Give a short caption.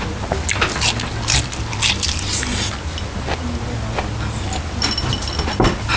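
Crunching bites into breaded deep-fried shrimp and chewing, with short crackly crunches scattered throughout.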